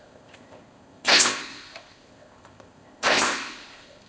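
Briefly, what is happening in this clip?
Pin nailer firing nails into MDF panels.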